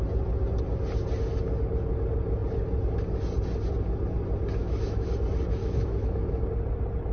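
Semi-truck diesel engine idling steadily, a low rumble with a constant hum, heard inside the cab. Faint rubbing of a tissue being wiped over a passport.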